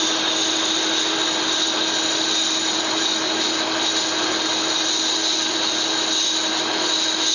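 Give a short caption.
Metal lathe running steadily while a cemented carbide tool takes a light hand-fed cut of about ten thousandths across a flat belt pulley. The sound is a steady hum under a continuous hiss of the cut.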